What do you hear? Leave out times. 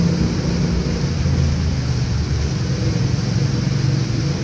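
Fountain water pouring over the rims of a large tiered stone fountain's bowls and splashing into the pool below, a steady rushing splash.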